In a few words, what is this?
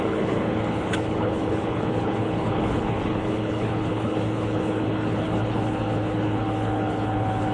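car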